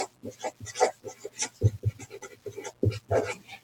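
Felt-tip marker writing on paper: a run of faint, short, irregular strokes as numbers and letters are written.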